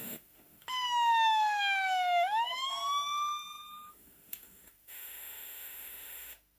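A siren-like wail from a documentary soundtrack, heard through a tablet's speaker. It follows a hiss and falls in pitch for about a second and a half, then rises again and fades. A fainter hiss comes near the end.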